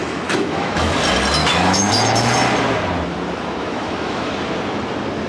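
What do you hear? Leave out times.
Street traffic with vehicle engines running.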